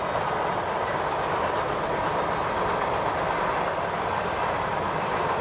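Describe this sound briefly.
Canadian Pacific freight train's hopper cars rolling steadily past, steel wheels running on the rails.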